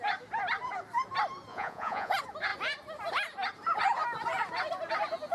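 A small dog barking in rapid, high yips, several a second and one after another, while it runs an agility course.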